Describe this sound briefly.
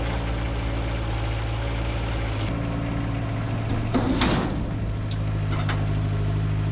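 Small tracked excavator's engine running steadily.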